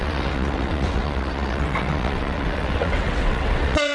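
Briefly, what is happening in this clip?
Class 66 diesel locomotive, a two-stroke V12, accelerating as it approaches and passes hauling a container freight train, and sounding its two-tone horn.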